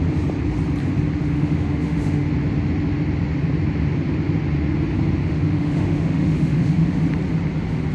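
A steady low hum and rumble of background noise, even throughout, with no distinct events.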